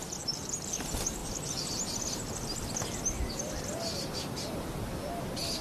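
A faint chorus of small birds chirping and twittering in high, short notes over a soft outdoor background. Lower wavering notes join about halfway through.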